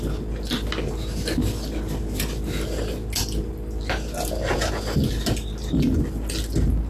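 Mouth sounds of people eating with their hands: wet smacking, lip clicks and chewing, in irregular short bursts, a few of them sharp and loud.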